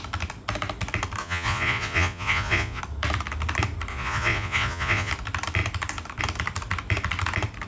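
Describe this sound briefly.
Fast, continuous typing on a Keycool KC84 mechanical keyboard with Huano dustproof red linear switches and PBT OEM-profile keycaps: a dense clatter of keystrokes.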